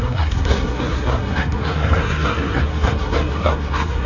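A dog panting rapidly with its mouth open, with scattered short scuffs and clicks.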